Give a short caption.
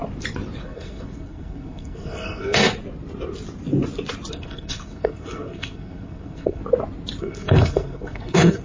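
Close-miked chewing of Maggi instant noodles, with a fork clicking and scraping against the plate.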